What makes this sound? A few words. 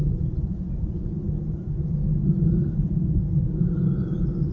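air rifle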